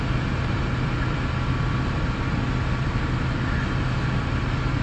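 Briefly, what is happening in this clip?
Steady low hum and rumble of large vehicle engines running, as from fire engines idling and pumping at a building fire.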